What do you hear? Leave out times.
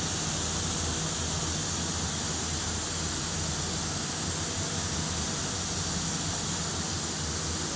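Shot-blast booth running: a steady hiss over a low hum. This is the abrasive blast-cleaning stage that strips scale from the steel parts before painting.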